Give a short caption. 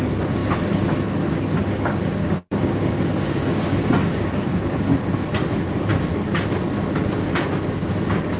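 Indesit tumble dryer running: a steady motor and drum hum under the rumble of tumbling laundry, with irregular light clicks and taps as items strike the turning drum.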